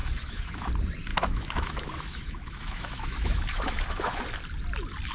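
Wind rumbling on the microphone over water lapping at a kayak hull, with many short clicks and slaps as a hooked speckled trout splashes at the surface and is reeled in.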